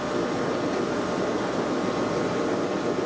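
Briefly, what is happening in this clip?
Aquarium filter pumps running steadily: a constant noisy hum of motor and moving water, with a few faint steady whining tones over it.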